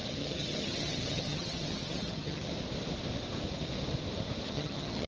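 Ocean surf breaking and washing up the beach in a steady roar, with wind buffeting the microphone. It cuts off abruptly near the end.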